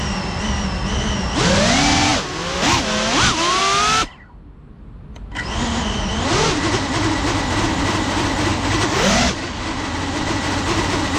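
A GEPRC CineLog35 FPV cinewhoop's brushless motors and ducted propellers whining as they spin up on the ground, in two long bursts with the pitch gliding up and down as the throttle is worked. The motors stop for about a second between the bursts.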